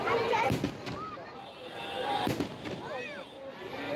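Fireworks going off: two sharp bangs about two seconds apart, over the voices and shouts of a large crowd.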